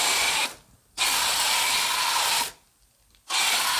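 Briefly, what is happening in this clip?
A hose-powered snow foam gun sprays soapy foam onto a car with a steady hiss.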